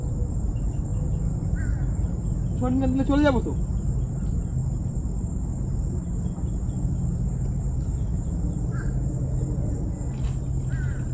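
Insects trilling in one steady, unbroken high-pitched drone. A short rising call breaks in about two and a half seconds in.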